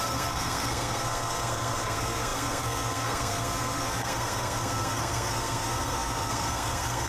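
Electric motor of a self-serve biodiesel dispenser pump humming steadily, switched on by unlatching the pump, with a couple of faint clicks.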